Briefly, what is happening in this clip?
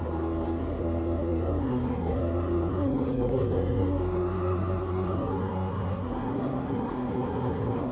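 Coleman BT200X mini bike's 196cc single-cylinder engine running under load while riding.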